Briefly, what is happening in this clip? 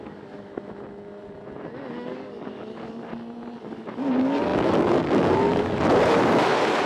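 Suzuki GSX-R600 sportbike's inline-four engine running steadily under way.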